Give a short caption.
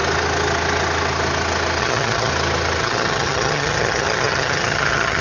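Hyundai Terracan's 2.9-litre CRDi common-rail diesel engine idling steadily with the bonnet open.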